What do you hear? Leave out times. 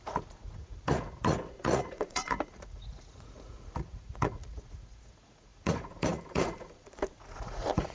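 A rubber mallet tapping a steel driver that rests on a flat bar laid across a seal, driving the seal into a motorcycle's rear sprocket carrier hub. The sharp, clinking taps come in irregular runs of two or three.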